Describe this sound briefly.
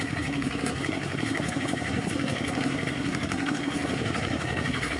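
Single-cylinder diesel engine of a two-wheel walking tractor running steadily under load as it drags a leveling board through flooded paddy mud.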